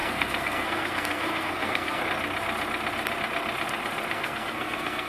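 Wheeled farm tractor's diesel engine running steadily as the tractor drives away along a dirt track.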